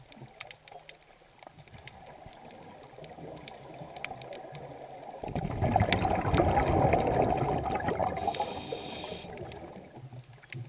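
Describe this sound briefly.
Underwater sound of a scuba diver breathing.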